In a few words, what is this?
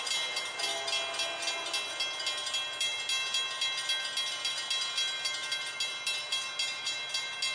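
crossing bell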